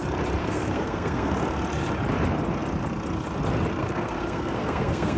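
Motorcycle engine running steadily while riding on a dirt road, with heavy wind noise on the microphone.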